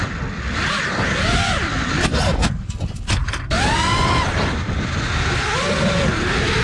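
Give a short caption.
FPV racing quadcopter's brushless motors whining, the pitch sweeping up and down with the throttle, over heavy wind rush on the microphone.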